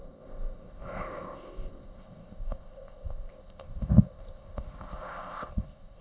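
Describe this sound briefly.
Wild turkey hen yelping in the woods.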